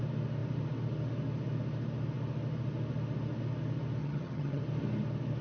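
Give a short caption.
Off-road vehicle engine idling steadily as a low hum.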